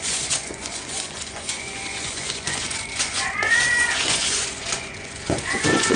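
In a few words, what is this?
plastic wrap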